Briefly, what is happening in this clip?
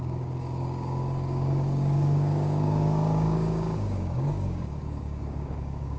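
Motorcycle engine running under way, recorded on board the bike.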